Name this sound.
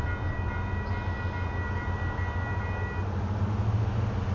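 train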